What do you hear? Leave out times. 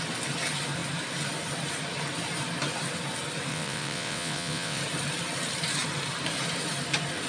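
Glass noodles stir-frying in a non-stick pan, a steady frying hiss over a constant low mechanical hum, with a few light knocks of the wooden spatula against the pan.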